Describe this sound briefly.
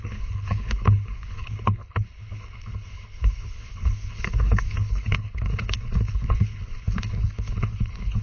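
Low rumble of wind buffeting the microphone, broken by many irregular thumps and knocks from footsteps and from handling of the camera as it is carried along at a quick walk.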